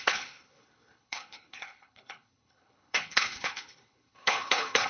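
A metal hand tool knocking on a stuck steel exhaust clamp and pipe under a Porsche 911 GT3 RS to work the clamp loose. It makes sharp metallic clanks that ring briefly: a couple at the start, lighter taps, then a quick run of blows about three seconds in and another near the end.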